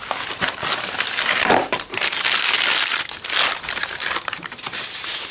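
Packaging crinkling and rustling as a new motorcycle rear shock absorber is pulled from its cardboard box and its white wrapping is handled, with the sharpest rustle nearly two seconds in.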